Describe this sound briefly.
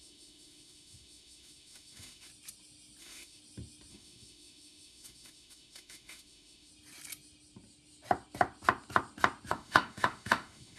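A kitchen knife cutting cucumber on a wooden cutting board. Through most of the stretch there are scattered single knocks and short scrapes.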